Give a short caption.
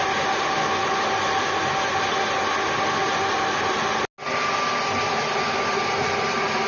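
Charcoal briquette screw extruder running: a steady mechanical whine and rush from its electric motor and extrusion screw.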